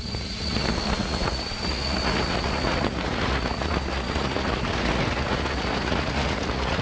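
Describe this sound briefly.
3DR Iris+ quadcopter's electric motors and propellers buzzing at close range: a steady hum with a high whine above it, the pitch shifting early on as it manoeuvres.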